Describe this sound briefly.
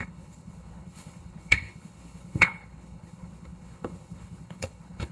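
Wooden rolling pin rolling out dough on a floured countertop.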